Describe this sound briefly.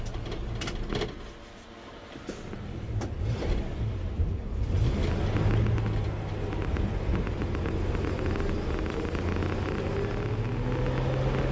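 Vauxhall PC Cresta's straight-six engine running, heard from inside the cabin with road noise as the car is driven.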